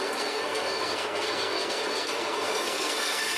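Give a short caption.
Electric band saw running and cutting dried shark fin: a continuous harsh rasp with a squealing whine. Its high hiss drops away and returns several times as pieces are fed into and drawn off the blade.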